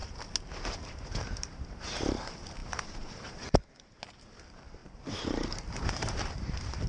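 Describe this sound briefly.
Conifer branches rustling, cracking and scraping as a person climbs up through the tree with a camera strapped on, hands and body brushing bark and twigs in an uneven run of crackles and knocks.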